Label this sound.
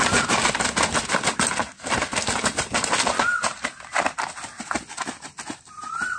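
chicken wings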